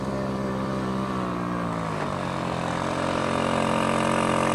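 Small quad bike engine running, faint; its pitch drops about one and a half seconds in, then holds steady and grows slightly louder as the quad comes over the rise.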